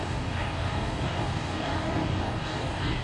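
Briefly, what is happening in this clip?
Honda 400X motorcycle's parallel-twin engine running steadily under way, with wind and road noise.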